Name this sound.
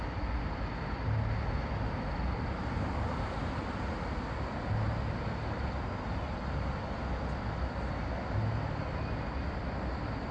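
outdoor ambience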